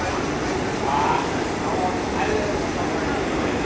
mannheim, main station, railroad traffic
recorded june 28th, 2008, around 10 p. m.
project: "hasenbrot - a private sound diary"